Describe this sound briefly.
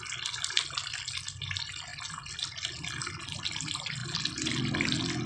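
Chicken afritada stew simmering in a pan, the sauce bubbling in a dense crackle of small pops as it nears done, over a steady low hum.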